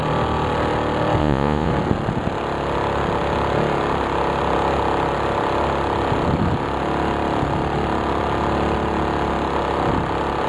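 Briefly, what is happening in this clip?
RC model airplane's motor and propeller running, heard from the plane itself as a steady engine-like drone.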